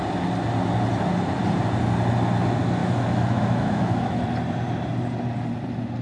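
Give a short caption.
Train rolling past on the rails, with a GE 65-ton diesel switcher locomotive's engine running steadily and growing louder as the locomotive comes close.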